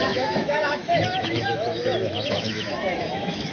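Outdoor background of distant voices mixed with many short bird calls and quick runs of chirps.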